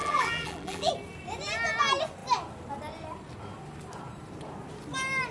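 A toddler's high-pitched squeals and babbling, in a few short cries with pauses between them.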